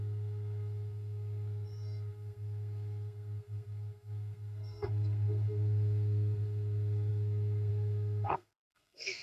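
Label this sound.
hot air station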